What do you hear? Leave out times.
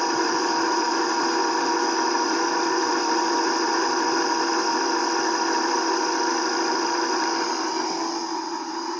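Baldor 7.5 hp three-phase electric motor running at about 800 rpm on an undersized Mitsubishi variable-frequency drive, a steady electrical whine with several held tones.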